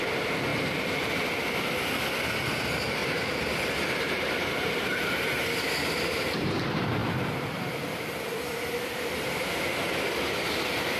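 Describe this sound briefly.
Electric go-karts running laps on an indoor concrete track: a steady whine of motors and tyres, echoing in the hall.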